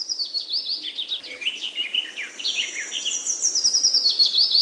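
Small birds chirping and twittering in quick, overlapping high-pitched calls, a morning birdsong effect. A brief click comes just before the end.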